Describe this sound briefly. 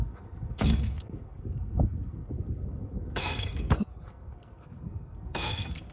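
Basketball hitting a Lifetime portable hoop's backboard and rim.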